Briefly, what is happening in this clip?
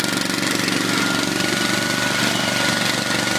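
Lawn tractor's engine running steadily while the tractor drives along.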